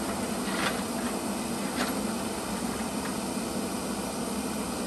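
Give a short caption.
JCB backhoe loader's diesel engine running steadily, with scattered knocks and cracks of the bucket striking and breaking rock.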